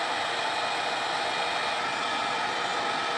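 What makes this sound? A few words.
heat gun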